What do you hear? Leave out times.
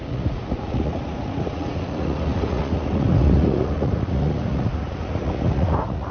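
Wind buffeting the microphone over a steady rush of traffic and road noise from riding along a wet street.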